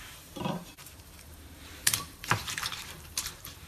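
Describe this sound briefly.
Raw potato strips being dropped and pressed into a glass bowl of water.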